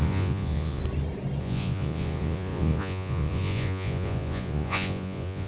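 Steady low rumble, with a few sharp clicks about one and a half, two and a half and four and a half seconds in.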